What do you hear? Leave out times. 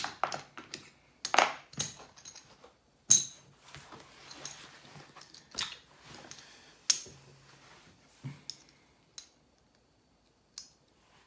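Casino chips clicking against each other as they are picked up and stacked, with playing cards sliding and tapping on the felt as a hand is cleared and a new one dealt. The sharp clicks come irregularly.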